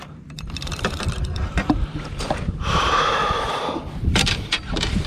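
Knocks and handling noise in a small fishing boat while a hooked jewfish is played on a rod and spinning reel, with a whirring from the reel about two and a half seconds in.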